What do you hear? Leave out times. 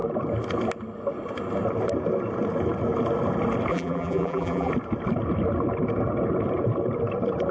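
Underwater noise picked up by a diving camera: a dense rumble and gurgle of water with a faint steady hum and a few sharp clicks.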